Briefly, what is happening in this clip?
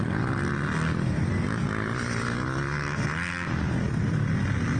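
Several dirt bike engines running and revving together, their pitch rising and falling over and over as the riders throttle on and off.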